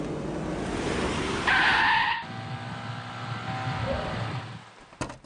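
Police jeep engine running as it drives in, then a loud tyre screech under a second long about one and a half seconds in as it brakes hard to a stop. The engine then idles, and a short sharp knock comes near the end.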